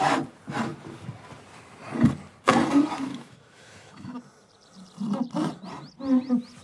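Hand auger with a wooden T-handle and a conical bit being turned into a timber trough to widen a drain hole: the wood creaks and grinds in uneven strokes as the bit cuts, with a run of short rising squeaks in the second half.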